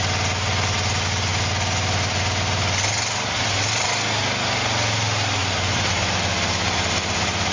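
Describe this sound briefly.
Pontiac 462 cubic-inch V8 (a 1966 421 bored and stroked) with Tri-Power triple two-barrel carburettors, running on an engine test stand with a steady low rumble.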